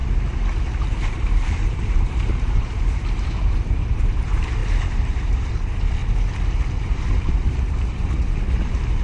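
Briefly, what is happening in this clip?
Wind buffeting the microphone in a steady low rumble, over choppy sea water washing and lapping.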